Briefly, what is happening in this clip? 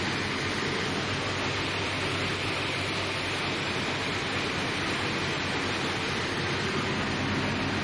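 Volvo engine driving an irrigation pump, running loud and steady at a constant speed.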